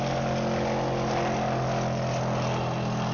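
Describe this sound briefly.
Race ski boat's high-powered inboard engine running hard at speed: a loud, steady drone that holds one pitch.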